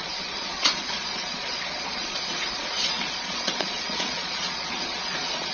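Aluminium pot of palm sugar and water heating on a stove: a steady hiss with a few faint clicks and ticks.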